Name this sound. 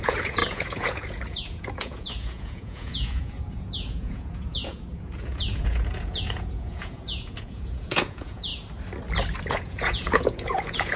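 birds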